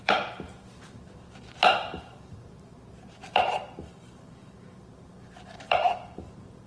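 Kitchen knife slicing through a peeled banana and knocking down onto a wooden slab cutting board, four sharp knocks with a short ring, about one and a half to two and a half seconds apart.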